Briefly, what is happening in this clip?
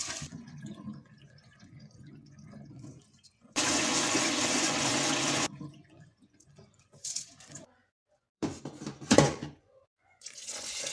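Tap water running into a rice cooker's pot in a stainless steel sink while a hand swishes rice grains in it to rinse them.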